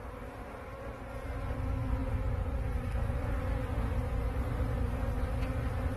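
Honeybees buzzing as a crowd around a sugar-syrup bucket feeder, a steady hum of many wings. A low rumble swells about one and a half seconds in and stays.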